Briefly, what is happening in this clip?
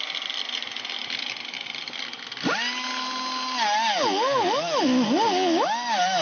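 Small handheld grinder cutting a minivan's sheet-metal floor. First a harsh grinding noise.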